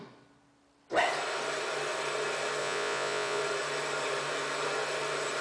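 Pilous ARG 220 Plus metal-cutting bandsaw switched on about half a second in: its motor and worm gearbox start abruptly and the blade runs steadily and evenly, with no workpiece being cut.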